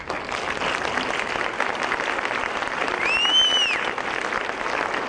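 Audience applause breaking out suddenly as the dance ends, with a loud whistle of approval about three seconds in that rises, holds and falls away.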